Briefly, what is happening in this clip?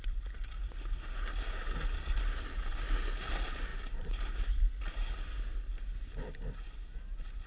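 Wind buffeting a GoPro's microphone while skiing downhill: a heavy, steady rumble. Over it.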